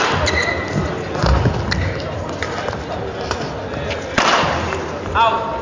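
Sports hall ambience between badminton points: a few sharp knocks that ring briefly in the hall, a duller thud, and a short squeak near the end, over a background murmur of voices.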